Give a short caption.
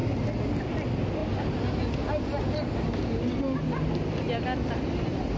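Indistinct voices of people nearby over a steady, loud low rumble of outdoor city noise.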